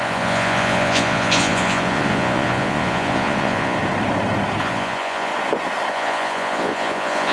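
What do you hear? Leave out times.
Diesel engines at work: a CAT 416 backhoe loader's engine rising and falling in pitch several times as it works its loader bucket, over the running of a straight-piped dump truck diesel.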